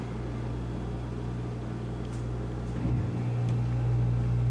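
A steady low electrical hum that grows a little louder about three seconds in, with a couple of faint ticks.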